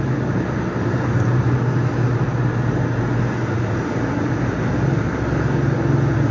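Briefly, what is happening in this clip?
A steady low mechanical drone with an even rush of noise over it.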